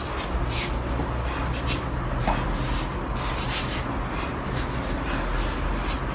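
Shoes scuffing and shuffling on a tiled floor with clothing rustling during footwork, in short irregular strokes over a steady low background rumble.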